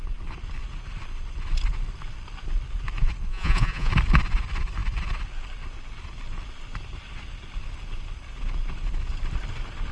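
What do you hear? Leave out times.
Mountain bike riding fast down a rough gravel track: tyres crunching over loose stones and the bike rattling over every bump, with wind rumbling on the microphone.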